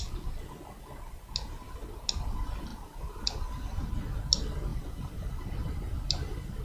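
Computer mouse buttons clicking: about six separate, sharp clicks at irregular gaps of roughly a second, over a low steady room rumble.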